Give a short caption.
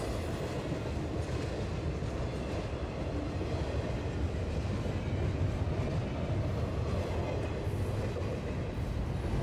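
Intermodal freight train cars loaded with containers and trailers rolling past at speed, a steady, unbroken rumble and clatter of steel wheels on the rails.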